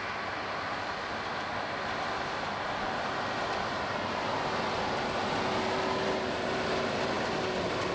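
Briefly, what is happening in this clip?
John Deere 7R.330 tractor's six-cylinder diesel engine running steadily under load, pulling a Krone HDP2 large square baler that is baling straw.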